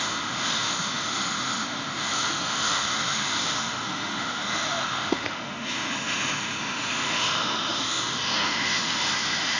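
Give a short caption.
Large cutting torch blasting a steady jet of gas as it burns through steel, a loud even hiss.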